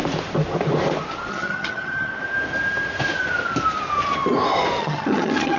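Police car siren wailing as the car passes: one slow rise to a high pitch about a second in, a long gradual fall, then a quick rise again near the end.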